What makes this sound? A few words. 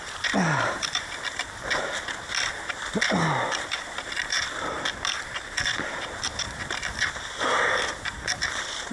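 skis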